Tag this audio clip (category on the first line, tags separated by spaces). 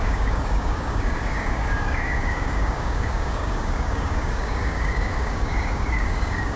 Soundscapes > Nature
meadow soundscape nature alice-holt-forest natural-soundscape raspberry-pi phenological-recording field-recording